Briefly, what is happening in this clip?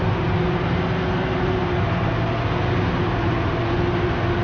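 Diesel lorry engines: first a deep low rumble as a lorry pulls away round the bend.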